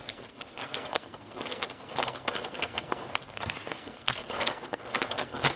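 Sheets of origami paper rustling and crackling as two people fold and crease them by hand, in quick irregular crinkles, with sharper ones in the last couple of seconds.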